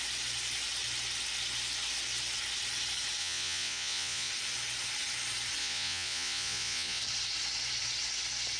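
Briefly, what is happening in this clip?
New York strip steak searing in butter in a nonstick skillet: a steady, loud sizzle.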